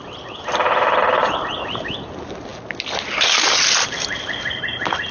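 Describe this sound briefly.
Hiking boots stepping slowly through dry pine needles and leaf litter: a few separate crunching footsteps.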